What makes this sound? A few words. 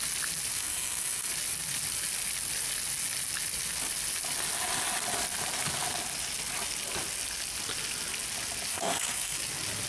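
frozen flower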